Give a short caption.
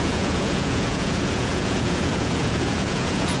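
Steady hiss of room tone in a lecture room.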